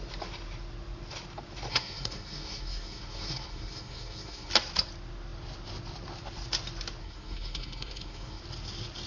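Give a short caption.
Pet gerbil scrabbling and nibbling at a piece of orange: irregular small clicks and scratches with a few sharper taps, over a steady hum.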